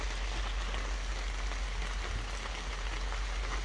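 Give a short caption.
Steady low rumble with an even hiss over it, from a farm vehicle in a strawberry field.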